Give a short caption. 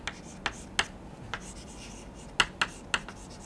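Chalk writing on a chalkboard: a run of irregular sharp taps and short scratchy strokes as the chalk strikes and drags across the board, over a faint steady hum.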